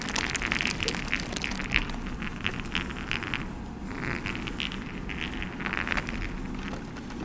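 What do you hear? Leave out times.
Scattered small clicks, knocks and scrapes of hard objects.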